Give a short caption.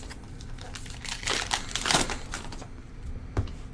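Foil wrappers of Topps Gypsy Queen baseball card packs being torn open and crinkled by hand, in repeated bouts of rustling with short quieter pauses between.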